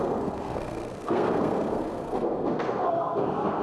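Heavy thuds of wrestlers' bodies hitting a wrestling ring's mat: one loud slam about a second in that fades out slowly, and a lighter thud near the end, with voices in the hall.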